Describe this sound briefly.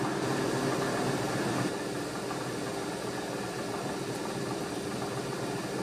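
Milling machine spindle running while a drill cuts mounting holes in a metal plate, with the steady hiss of a mist coolant spray.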